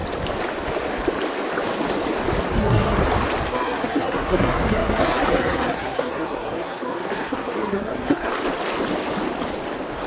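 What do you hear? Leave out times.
Fast-flowing river current rushing steadily around the wading angler.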